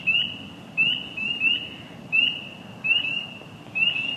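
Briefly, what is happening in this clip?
Spring peepers calling.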